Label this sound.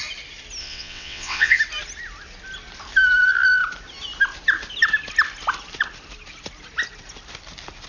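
bird flock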